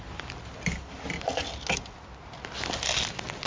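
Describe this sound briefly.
Someone rummaging through small parts in plastic packaging: crinkling plastic with scattered sharp clicks and taps.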